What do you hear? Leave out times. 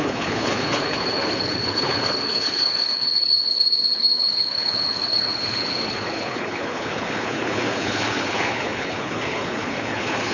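Double-stack container freight train rolling past on a curve: the steady rumble and clatter of its well cars' wheels on the rails.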